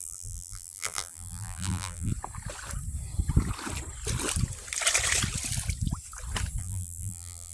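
River water sloshing and splashing around a wading angler's legs, with a few sharp clicks and a louder stretch of splashing about four and a half seconds in.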